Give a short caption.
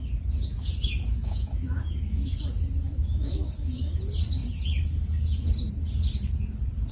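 Many small birds chirping, short high calls in quick, overlapping runs, over a steady low hum.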